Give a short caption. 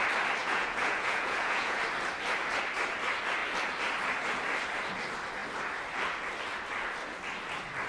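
Audience applauding.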